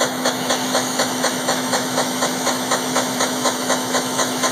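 Apple 5.25-inch floppy drive formatting a blank disk: faint, regular ticking about four times a second over a steady low hum.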